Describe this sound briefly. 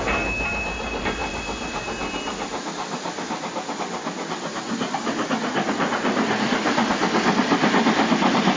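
Steam locomotive running with a steady hiss of steam, growing louder.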